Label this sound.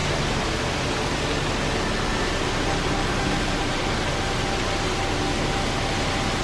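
stream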